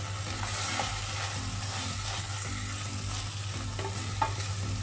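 Baby potatoes and fenugreek leaves sizzling in a hot metal pan while a spoon stirs them, with a few short clicks of the spoon against the pan about a second in and near the end. A steady low hum runs underneath.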